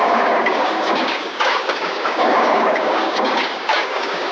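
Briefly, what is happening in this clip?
Railway carriage in motion.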